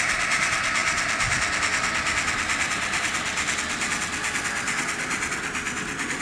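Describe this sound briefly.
An N scale model steam locomotive and its passenger cars running on the track. The small electric motor whines steadily over the hiss and rattle of the wheels on the rails, growing a little louder mid-way as the train passes close.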